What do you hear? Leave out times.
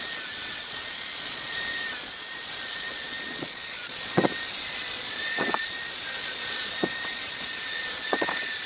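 Power-driven sanding drum pressed against a wooden vase spinning on a lathe: a steady high hiss with a thin motor whine and a few sharp ticks.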